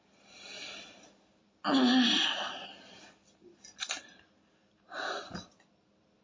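Tarot cards being drawn and laid on a cloth-covered table: soft rustles and a couple of light taps about three and a half seconds in, with a louder breathy sound about one and a half seconds in.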